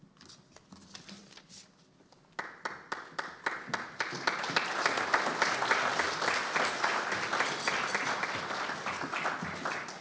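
Audience applauding: a few scattered claps at first, then the whole audience joins in about two and a half seconds in, and the clapping thins out near the end.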